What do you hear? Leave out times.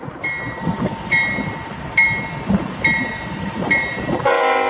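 CSX diesel freight locomotives approaching with engine rumble.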